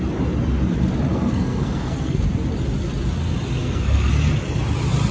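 Airbus A319-132's IAE V2500 turbofans heard from the ground as a steady low rumble while the airliner passes high overhead, swelling slightly about three and a half seconds in.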